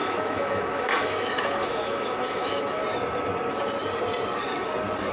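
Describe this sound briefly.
A metal ladle stirring agar powder and coconut water in a stainless steel pot as it heats.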